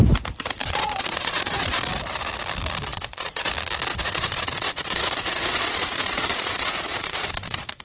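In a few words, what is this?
firework fountain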